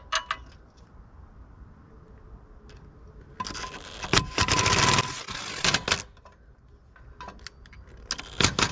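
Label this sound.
impact driver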